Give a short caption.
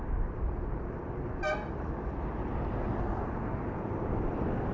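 Heritage tram running with wind rumbling on the microphone, the sound swelling and falling several times.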